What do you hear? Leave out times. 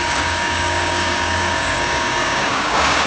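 Industrial glass-processing machine running, its pad-chain conveyor turning.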